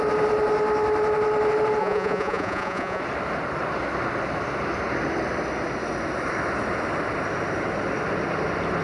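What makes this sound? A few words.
train horn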